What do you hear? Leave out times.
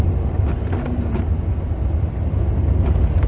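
A car driving slowly on a snow-covered road, heard from inside the cabin: a steady low rumble of engine and tyres, with scattered light clicks.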